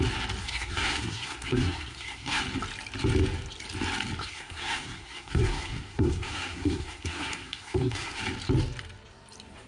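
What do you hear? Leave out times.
Water running into a plastic bowl in a stainless steel sink while a hand swishes and rubs dried black beans in it, with repeated splashes and knocks of beans against the bowl.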